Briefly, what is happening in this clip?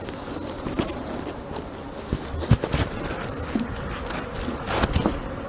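A swarm of Apis honeybees buzzing steadily, with occasional short knocks and rustles.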